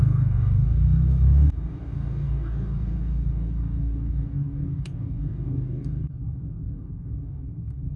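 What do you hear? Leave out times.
Scissors snipping a plastic sausage packet open.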